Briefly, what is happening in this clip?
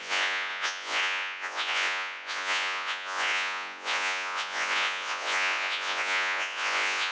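Concert-hall audience applauding continuously.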